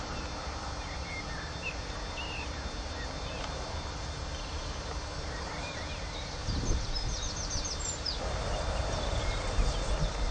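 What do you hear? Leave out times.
Small birds calling and singing: many short high chirps and a brief fast trill, over a steady low rumble.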